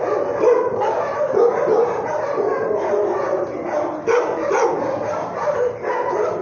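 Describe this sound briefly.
Many dogs barking and yipping at once in an animal shelter's kennel block.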